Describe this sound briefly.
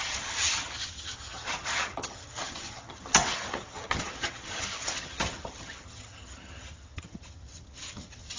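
Corrugated cardboard carton being unfolded and folded up by hand: paperboard rustling and scraping, with several sharp clicks and taps as the flaps bend and meet.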